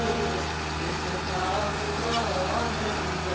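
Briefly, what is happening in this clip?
Steady low engine drone of a citrus harvesting machine running.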